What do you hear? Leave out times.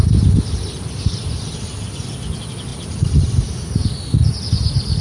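Outdoor ambience.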